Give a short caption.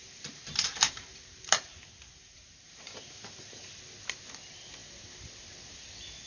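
Sharp metallic clicks of a Winchester Model 70 bolt-action rifle being loaded and its bolt worked.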